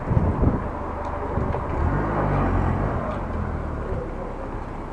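Street noise from a slow bicycle ride, with wind rumbling on the camera microphone and a car engine running close ahead.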